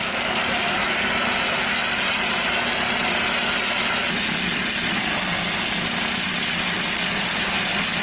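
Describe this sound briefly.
Heavy vehicle engines running steadily, with a constant hum, as at a fire scene with fire trucks parked and working.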